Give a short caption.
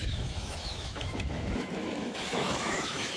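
Large 6S electric RC truck being driven hard over dirt and grass. Its motor whines up and down with the throttle.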